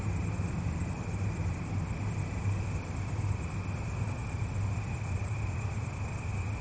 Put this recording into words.
night soundscape from the Island in Libeň, September, one of the last warm days